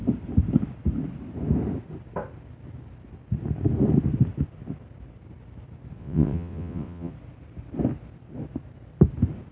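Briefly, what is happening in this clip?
Scattered sharp knocks and clatter of kitchen utensils and containers handled on a counter, with stretches of quiet muttering.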